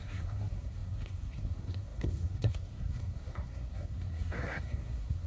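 Mother cat licking and washing a newborn kitten: faint, quick wet licking clicks over a low steady rumble, with a brief soft rustle about four and a half seconds in.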